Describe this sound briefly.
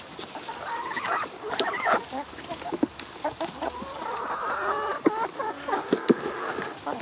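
Backyard chickens clucking in repeated short calls while they eat, with frequent sharp taps of beaks pecking at the food.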